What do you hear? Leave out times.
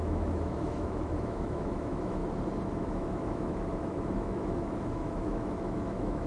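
Car engine and road noise from a car driving slowly.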